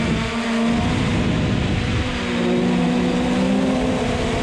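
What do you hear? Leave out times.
A camera drone's electric motors and propellers hum steadily in flight.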